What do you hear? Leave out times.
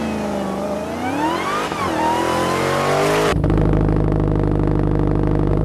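Supercharged 6.2-litre Hemi V8 of a Dodge Challenger SRT Demon revving up and down several times.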